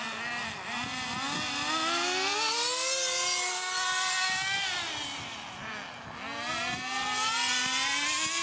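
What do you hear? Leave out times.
Nitro RC cars' small glow-fuel two-stroke engines whining at high revs, the pitch rising and falling over and over as the cars accelerate down the straights and slow for the turns, with two engines sometimes heard at once.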